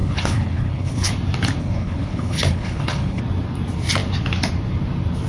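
Pokémon trading cards being flipped through by hand, one card at a time slid from the front of the stack to the back, giving soft, sharp card flicks at an uneven pace of roughly one a second.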